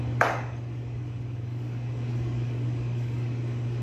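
One sharp chop of a large knife through raw chicken into a wooden cutting board, about half a second in, over a steady low hum.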